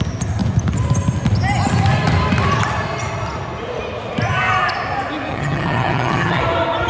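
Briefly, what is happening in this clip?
Basketball game sounds in a large, echoing gym: a ball bouncing on the hardwood court while players and spectators call out.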